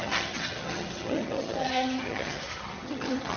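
A bird's low cooing mixed with faint, indistinct voices and a few scuffs, echoing in a vaulted stone room.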